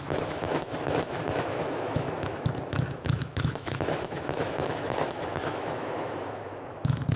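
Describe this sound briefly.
Consumer firework batteries (cakes) firing in quick succession: a dense run of sharp pops, bangs and crackles from aerial bursts.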